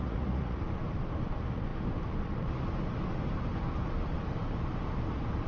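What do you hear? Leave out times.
Steady cockpit noise of a Cessna Citation XLS business jet on final approach: the even rush of airflow and the twin turbofan engines.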